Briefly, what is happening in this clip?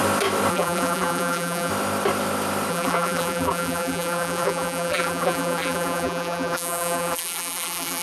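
TIG welder arc hissing and crackling over a steady hum from the welding set.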